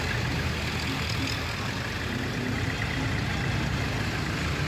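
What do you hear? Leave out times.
Diesel engines of farm tractors running as they drive slowly past in a procession.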